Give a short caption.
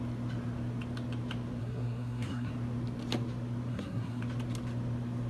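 Light, scattered clicks and taps from a hand handling thin clear plastic deli cups and paper towel, over a steady low hum.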